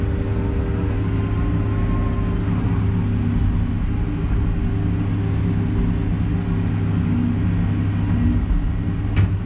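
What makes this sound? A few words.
feller buncher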